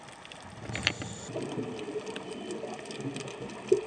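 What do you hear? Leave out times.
Scuba breathing heard underwater through the camera: a short hiss from the regulator on each inhale.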